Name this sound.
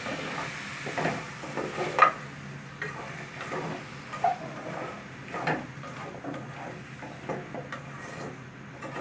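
spatula in pot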